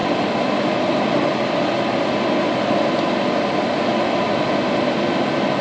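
Steady, even hiss and hum of background machinery, fan-like, with no distinct key clicks standing out.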